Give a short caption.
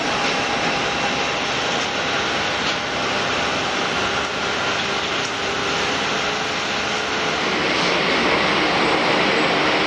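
Saab 2000's two Allison AE 2100 turboprop engines and propellers running with a steady rushing noise and a held whine as the airliner touches down and rolls out along the runway.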